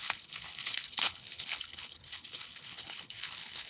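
Packaging being crinkled and torn open by hand during an unboxing: a run of irregular crackles and rustles.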